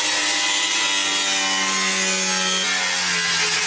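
Cordless angle grinder grinding into metal: a steady motor whine under a loud rasping hiss, the motor note shifting slightly about three seconds in.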